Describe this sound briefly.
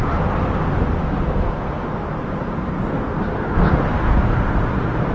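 Outdoor ambience: wind on the microphone with a steady low rumble.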